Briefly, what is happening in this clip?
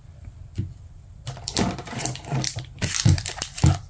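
Foil Pokémon booster-pack wrappers rustling as packs are picked up from a pile.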